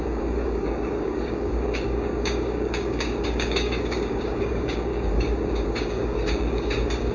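Vintage Sunbeam T-9 automatic toaster toasting, its elements on: a steady low hum with irregular light ticks and clicks from the hot toaster, starting about one and a half seconds in and growing more frequent.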